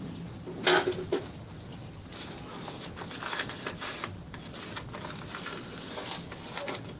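A sharp clack about half a second in, then soft rustling and crinkling as a thin chocolate sponge cake layer is handled and lifted off a baking tray.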